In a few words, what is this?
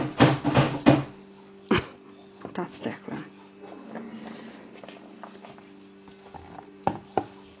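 mixing bowl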